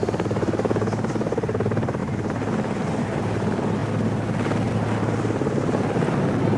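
Helicopter running overhead: a steady low hum under a fast, even rotor chop.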